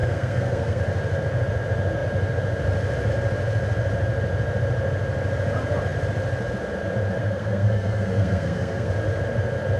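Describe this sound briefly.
A steady low rumbling drone like a running machine or fan, with a thin constant whine above it.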